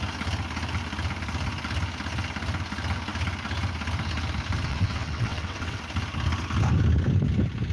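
Tractor diesel engine idling steadily with a low throb, powering the hydraulic crane boom mounted on it. It gets briefly louder and rougher near the end.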